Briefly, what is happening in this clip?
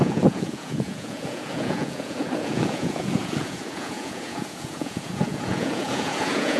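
Wind rushing over a phone's microphone during a snowboard run, mixed with the board sliding and scraping over the snow; the rushing swells and drops unevenly.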